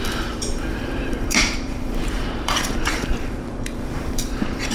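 Metal kitchen tongs clicking as fish fillets are lifted and laid on a griddle plate: one sharp click about one and a half seconds in, then a few fainter taps.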